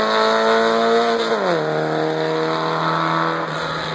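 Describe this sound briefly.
1977 Honda Civic hillclimb race car's engine under hard acceleration through its headers, the pitch climbing steadily.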